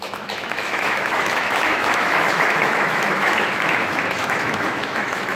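Audience applauding: many hands clapping. The clapping builds up within the first second, holds, and eases a little near the end.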